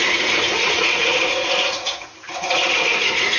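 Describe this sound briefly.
A hollowing tool scrapes inside a log spinning on a wood lathe at about 425 rpm, refining the inner walls of a hollowed-log birdhouse.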